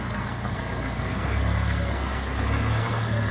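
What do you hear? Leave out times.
Vintage grey tractor's engine running steadily.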